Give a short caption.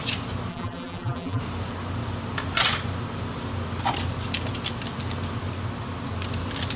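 Scattered small clicks and taps from the plastic parts of a disassembled Oculus Quest 1 headset being handled.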